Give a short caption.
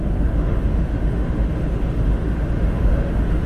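Car cabin noise while driving at a steady cruising speed: a steady low rumble of tyres and engine, broken by a few brief knocks.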